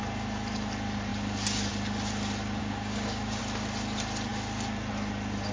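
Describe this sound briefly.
A steady low mechanical hum, like a motor or engine running at a constant speed, with a few light clicks over it.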